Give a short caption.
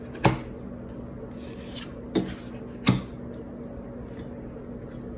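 Tarot cards being handled and laid down on a table: about six sharp card snaps and taps, irregularly spaced, over a faint steady hum.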